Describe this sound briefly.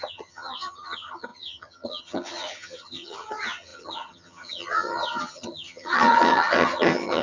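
Chickens clucking and calling over fast, high, repeated peeping of chicks.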